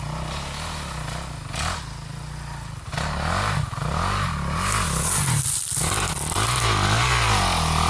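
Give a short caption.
Enduro dirt bike climbing a dirt trail toward the listener, its engine revving up and down as the rider works the throttle.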